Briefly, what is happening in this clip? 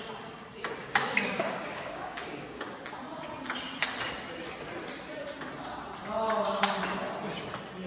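Table tennis balls clicking off rubber paddles and the table in a steady series of sharp hits, as a feeder serves backspin balls one after another and a player answers each with a forehand. Voices talk in the background.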